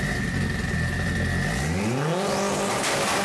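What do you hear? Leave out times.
Turbocharged Honda K20 four-cylinder in an Acura Integra, running loud and steady on one of its first starts after the build.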